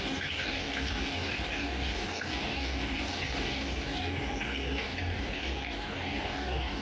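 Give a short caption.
Chicken deep-frying in a large steel kadai of hot oil, the oil bubbling and sizzling steadily with a constant crackle.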